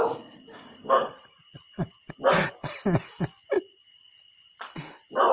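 Crickets chirring steadily in the background, with several short, louder, noisy sounds on top: the longest at the start and again near the end, and a run of brief ones in the middle.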